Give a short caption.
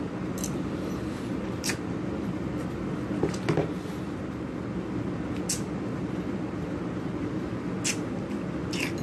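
Eating sounds: a metal spoon scraping and clicking against an aluminium foil food tray as food is scooped up, with chewing and mouth sounds, over a steady low hum.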